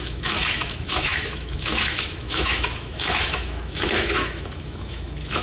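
Kitchen knife slicing green chilies and spring onion on a wooden cutting board: a short crisp cut about every two-thirds of a second, with a longer pause near the end.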